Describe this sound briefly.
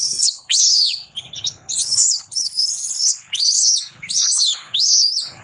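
Baby macaque screaming.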